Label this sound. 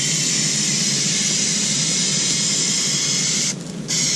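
spray can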